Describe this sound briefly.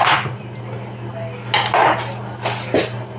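A kitchen knife knocking on a cutting board a handful of times at an uneven pace while peppers are cut open, over a steady low hum.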